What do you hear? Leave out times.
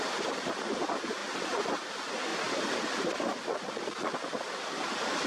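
Niagara Falls pouring over its brink: a steady, loud rush of falling water.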